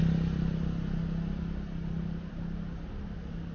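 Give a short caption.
A small motorcycle's engine running past at low speed.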